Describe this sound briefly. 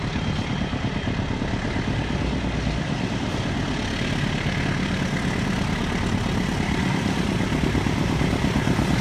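Transnet diesel-electric freight locomotives working hard up a grade, their engine rumble growing louder as the train approaches.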